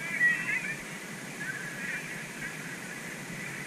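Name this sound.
calls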